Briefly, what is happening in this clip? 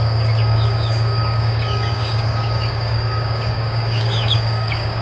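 Young chickens giving short, scattered peeps over a steady high drone of insects, with a constant low hum underneath that is the loudest sound.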